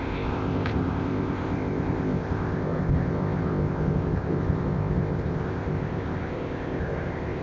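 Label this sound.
background rumble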